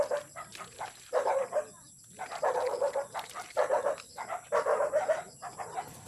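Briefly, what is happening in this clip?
An animal calling over and over.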